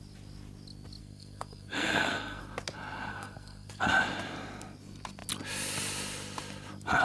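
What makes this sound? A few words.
sigh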